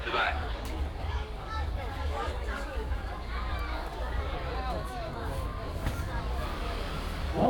School and community residents sports competition